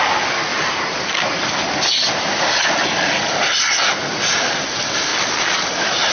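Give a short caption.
Garden hose spraying water onto clothing and grass: a splashing hiss that swells and dips.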